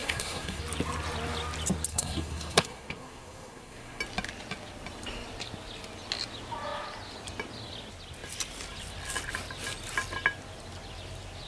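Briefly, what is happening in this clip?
Cutlery clinking and scraping on china plates as a stuffed roast turkey is carved with a knife and its stuffing is spooned out.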